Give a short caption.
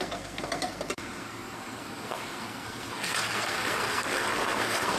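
Jeep Wrangler driving through a mud puddle on a forest trail.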